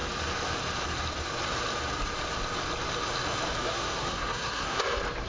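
Premixed sanitizing solution gushing from a dispenser hose into a plastic bucket in a stainless-steel sink, filling and foaming as a steady rush. The flow stops about four and a half seconds in.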